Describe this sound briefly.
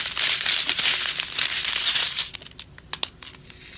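Small clear plastic zip-lock bags of diamond-painting drills crinkling as they are handled and shuffled.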